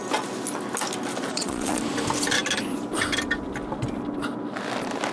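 Small clicks, clinks and scrapes of objects and clothing being handled, scattered irregularly over a steady low hum.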